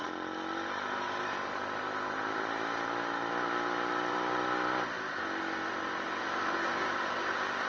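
Vehicle engine under way, its pitch climbing steadily as it accelerates, then dropping sharply about four and a half seconds in at a gear change before climbing again.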